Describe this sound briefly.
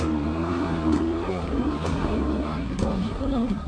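Honda CRF250 four-stroke single-cylinder dirt bike engine under way on a rocky trail, its pitch rising and falling with the throttle.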